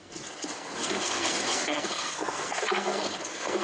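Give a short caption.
Hammer striking a steel pin or drift on an excavator bucket tooth.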